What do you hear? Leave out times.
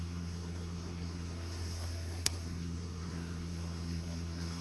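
A steady, low machine-like hum that does not change in pitch, like an engine or motor running, with a few faint light clicks.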